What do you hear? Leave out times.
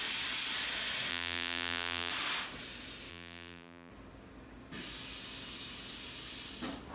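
Compressed air hissing from the Anderson Maxxis 5-axis CNC router's HSK router head at the tool changer.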